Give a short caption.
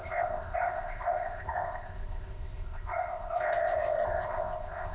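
Hunting dogs baying faintly: a string of short barks.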